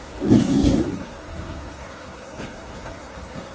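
Steady low hiss of a tomato-and-pepper sauce simmering in a wok over a high gas flame, with a brief voice sound about half a second in.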